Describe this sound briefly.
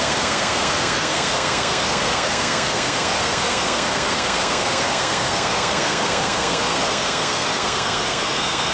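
Loud, steady rushing noise of a model jet's JetCat turbine and the airflow in flight, picked up by a camera riding on the airframe right behind the engine nacelle.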